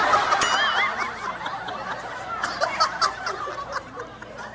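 A group of women laughing and giggling together, loudest in the first second, then tapering into lighter chuckles.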